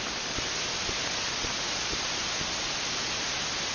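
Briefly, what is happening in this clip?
Loud, steady hiss of static noise in the recording, strongest in the highs, with a handful of small clicks scattered through it.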